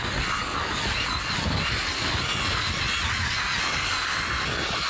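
Skull Shaver Pitbull Platinum Pro, a rotary electric head shaver, running as it is passed over short stubble on the scalp: a steady high buzz with an uneven low rumble beneath it.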